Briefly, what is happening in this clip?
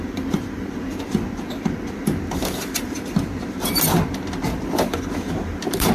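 Scattered clicks and knocks of hands handling the plastic parts of an opened Sharp AR-6023N copier, over a steady low hum.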